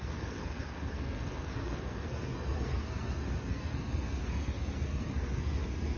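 Wind buffeting the microphone over the wash of harbour water: a steady low rumble with a hiss above it and no clear engine tone.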